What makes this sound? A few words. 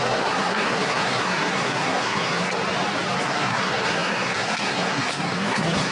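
background noise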